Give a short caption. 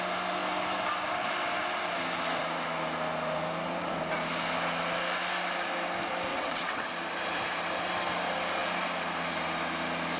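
Tigercat harvester's diesel engine and hydraulics running continuously under load as its Waratah 624 Super head works pine logs. The pitch of the machine shifts up and down as the head and boom move.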